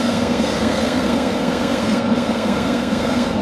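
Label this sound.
airbrush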